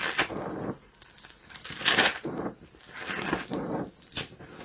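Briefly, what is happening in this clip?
Oxy-acetylene welding torch hissing steadily while filler rod is melted into a sheet-steel seam, the weld puddle crackling and popping irregularly with a few sharper snaps.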